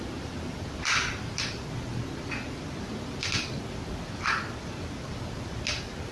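Hot glue gun handled against a granite countertop while gluing a fabric edge: about six short, sharp clicks and knocks, the first the loudest, with a quick double click near the middle.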